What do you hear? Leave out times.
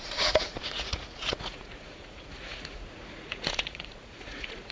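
Footsteps crunching through dry twigs and needle litter on a forest floor, with small snaps and crackles.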